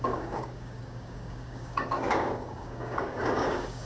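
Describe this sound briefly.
Metal kitchen utensils clattering.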